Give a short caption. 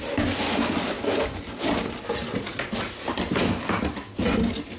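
Handling of packaging.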